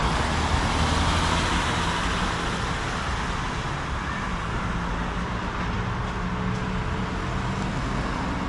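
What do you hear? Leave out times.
A car drives past.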